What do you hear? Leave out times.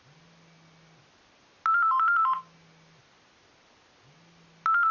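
iPhone ringing with an incoming call.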